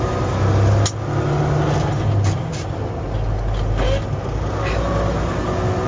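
Semi-truck's diesel engine running steadily under way, with road noise inside the cab. A few sharp clicks about a second in and again around two and a half to three seconds in.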